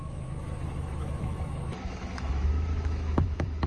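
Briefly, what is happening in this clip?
A car creeping forward at low speed with its engine running, a tyre rolling over and crushing small plastic and rubbery objects. Sharp cracks and crunches come several times.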